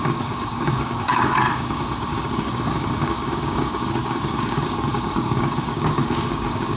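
Kitchen cooker hood fan running with a steady hum. A brief sharp sound about a second in.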